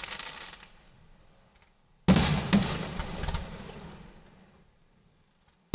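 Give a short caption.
Aerial firework shells bursting in a display.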